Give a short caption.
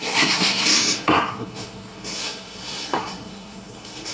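Knife hand-chopping raw sirloin steak on a wooden cutting board.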